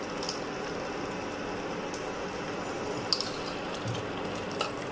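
Biryani rice and water simmering in a pressure-cooker pot: a steady, even bubbling hiss with a few faint ticks.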